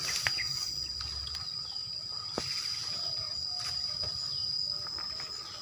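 Insects trilling in one steady, high-pitched note, with a few faint short clicks and chirps over it.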